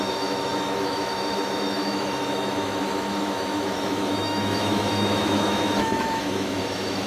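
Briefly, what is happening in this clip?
Steady turbine whine and hum of an MC-130J Commando II heard from inside its cargo hold, with several held tones over a low drone.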